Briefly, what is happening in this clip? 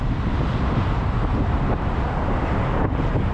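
Wind rushing over the microphone of a moving motor scooter, mixed with road and car-traffic noise.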